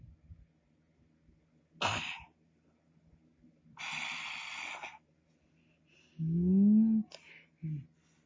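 A person's cough-like burst, then a hiss about a second long, then a few short voiced sounds near the end.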